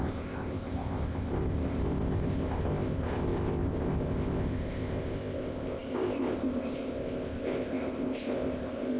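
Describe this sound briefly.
Moscow metro train running through a tunnel, heard from inside the car: a steady rumble of wheels on rails and traction motors.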